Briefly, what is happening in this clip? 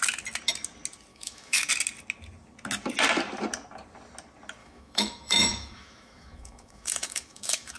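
Eggs cracked against the rim of a glass mixing bowl: a series of sharp taps and clinks of eggshell and a metal fork on glass, with some shell crunching between them.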